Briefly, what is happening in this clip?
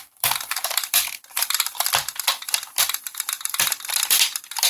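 Hands fitting and pressing a padded leatherette face cushion onto a plastic smartphone VR headset: rustling and scraping.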